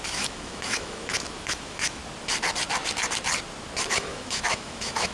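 Hand nail file, 180-grit side, rasping over a gel nail in a faint, quick run of short strokes as the lifted gel is filed down to the natural nail.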